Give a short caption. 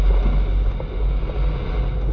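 Car in motion heard from inside the cabin: a steady low engine and road rumble.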